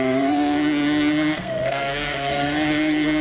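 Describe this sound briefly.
Jawa 50 enduro motorcycle's small two-stroke single engine running at high revs under the rider's throttle.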